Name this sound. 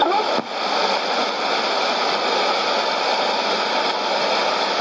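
radio static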